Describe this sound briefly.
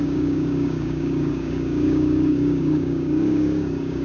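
Motorcycle engine running steadily under way.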